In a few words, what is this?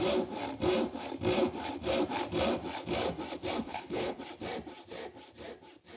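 hand saw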